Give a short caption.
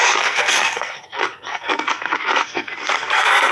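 Refrozen shaved ice, studded with gummy candy, being bitten and chewed close to the microphones.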